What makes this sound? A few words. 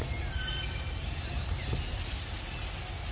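insects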